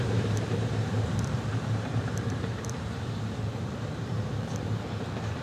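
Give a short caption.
John Deere four-wheel-drive tractor's diesel engine running steadily as it pulls an earth scraper through dirt.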